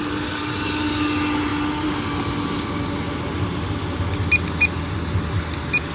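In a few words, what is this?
RC boat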